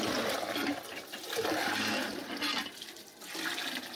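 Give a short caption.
Cast-iron hand pump being worked, water gushing from its spout into a metal pot.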